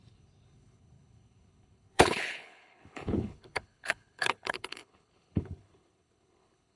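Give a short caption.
A single shot from a Ruger American bolt-action rifle in .22 Magnum, a sharp crack with a brief ring-out.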